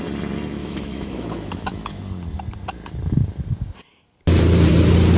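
A low steady drone with a few scattered clicks, then, after a brief cut to silence about four and a half seconds in, a motorboat running at speed with water rushing and splashing in its wake and wind on the microphone.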